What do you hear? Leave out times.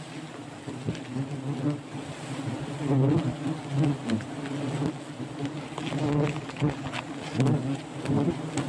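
Swarm of wild honeybees buzzing around their open comb as it is harvested.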